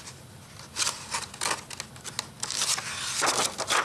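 A page of a hardcover picture book being lifted and turned by hand: paper rustling and crackling in short scattered bursts, loudest near the end, over a steady low hum.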